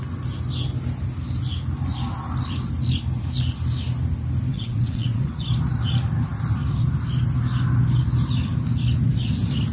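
Outdoor ambience: a steady low hum under small, high chirps that repeat about twice a second.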